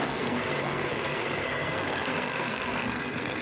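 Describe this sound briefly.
OO gauge model train running along the track: a steady whirring and rolling noise from its electric motor and wheels.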